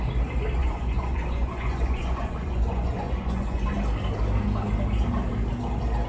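Steady running, splashing water, an even hiss without breaks.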